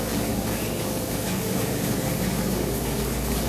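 Steady background hum and hiss of a supermarket interior, with a low hum and a few faint steady tones.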